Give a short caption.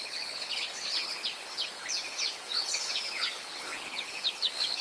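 A steady, pulsing chorus of insects with birds chirping repeatedly over it, in a natural dawn ambience.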